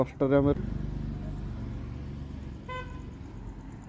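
A vehicle horn gives one short toot about three seconds in, over a steady low engine hum. A man's voice speaks briefly at the start.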